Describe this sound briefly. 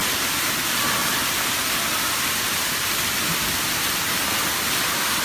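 Steady rush of running water in an indoor water park: an even, unbroken hiss of water flowing down the slides and play features.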